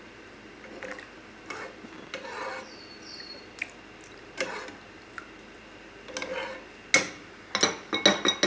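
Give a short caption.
A metal ladle stirring a thick creamy soup in a saucepan, scraping and clicking against the pan.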